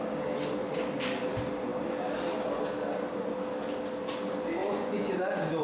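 A man speaking quietly in accented English while treating a patient, over a steady hum.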